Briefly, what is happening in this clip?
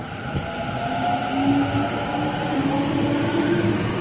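Tokyo Metro 10000 series electric train pulling out of the station and accelerating.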